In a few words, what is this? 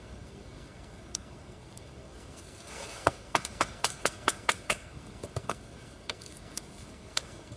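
knife on wood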